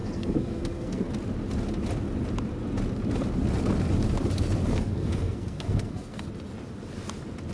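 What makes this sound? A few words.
car interior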